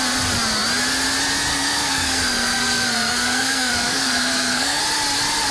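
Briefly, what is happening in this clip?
FPV racing drone's motors and propellers whining in flight: a loud, steady buzzing tone whose pitch wavers up and down with the throttle.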